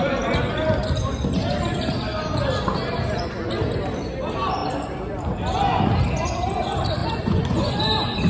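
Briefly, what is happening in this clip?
A basketball bouncing on a hardwood court in a large gym, over indistinct voices of players and people courtside that carry on throughout.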